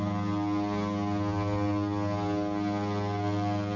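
Cruise ship's horn sounding one long, deep, steady blast.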